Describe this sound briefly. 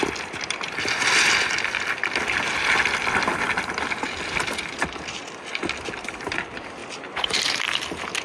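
Close, continuous rustling, scraping and crackling handling noise with many small clicks, as a person moves and handles things right at the microphone.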